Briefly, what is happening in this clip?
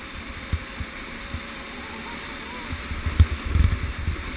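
Plastic sled sliding fast over packed snow: a steady scraping hiss that builds as it picks up speed.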